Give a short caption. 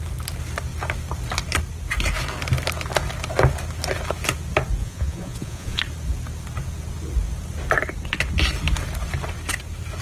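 A red silicone spatula scrapes and stirs white PVA glue and shaving cream in a clear plastic bowl, with a scattering of soft scrapes and sharp clicks.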